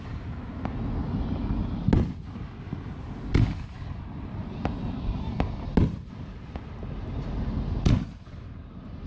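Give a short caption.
Consumer aerial fireworks bursting overhead.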